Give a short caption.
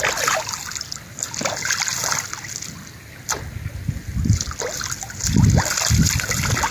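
A duck bathing in a shallow creek: irregular splashes and sloshing as it dips and throws water over itself.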